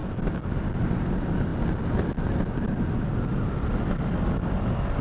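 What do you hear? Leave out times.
Honda SH125i single-cylinder scooter riding steadily through city traffic: continuous engine and road noise under a heavy low rumble.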